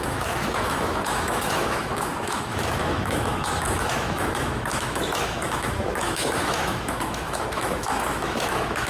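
Table tennis rally: the plastic ball clicking off paddles and bouncing on the table, many quick irregular clicks.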